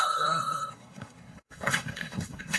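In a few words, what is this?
dog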